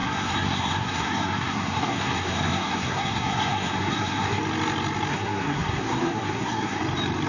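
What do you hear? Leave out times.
Diesel engines of crawler bulldozers, a Caterpillar among them, running steadily at work alongside a tipping dump truck.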